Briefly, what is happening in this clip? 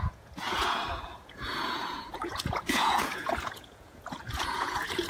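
A person breathing hard in a series of loud, deep breaths in and out while lowering into ice-cold water, with some water splashing and trickling. This is the forced breathing of cold-water immersion.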